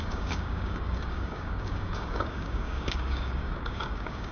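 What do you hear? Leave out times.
Fixed-blade bushcraft knife whittling wood.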